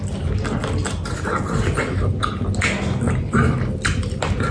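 A person chewing pieces of crispy chicken fry with the mouth closed: faint, irregular crunches and wet clicks.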